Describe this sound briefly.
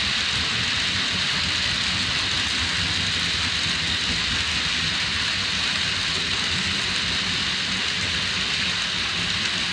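Model freight train rolling past on the layout: a steady rattling rush of many small metal wheels on the rails.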